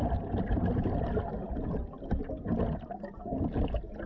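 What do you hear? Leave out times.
A scuba diver breathing underwater through a regulator.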